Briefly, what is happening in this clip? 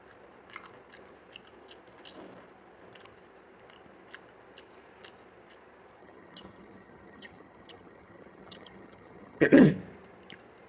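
Close-miked eating sounds: chewing and crunching, with small wet clicks of fingers mixing rice and curry on a metal plate.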